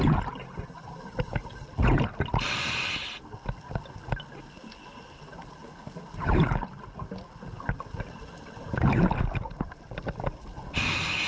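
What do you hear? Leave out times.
Scuba diver breathing through a regulator underwater.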